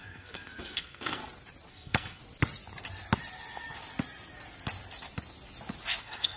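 A basketball being dribbled on a concrete court: a string of sharp, uneven bounces, about one to two a second.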